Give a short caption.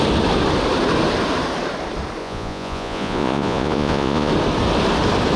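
Small waves breaking and washing in over rocks and sand.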